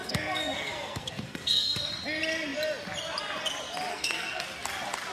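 Voices calling out in a gym, with a basketball bouncing on the hardwood court and players' footsteps among them.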